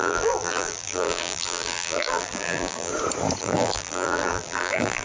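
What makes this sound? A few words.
animal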